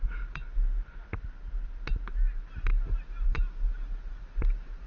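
Sharp clacks of lacrosse sticks and ball, about seven at uneven intervals, over low wind rumble on the microphone.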